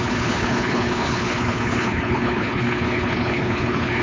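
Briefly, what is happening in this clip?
Biological safety cabinet's blower running with a steady hum. Over it.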